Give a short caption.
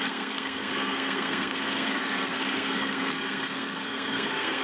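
Food processor motor running steadily with a whine, whipping instant coffee, sugar and hot water into dalgona foam.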